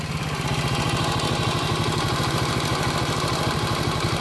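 Small single-cylinder engine of a 50cc step-through moped idling steadily with an even, rapid putter.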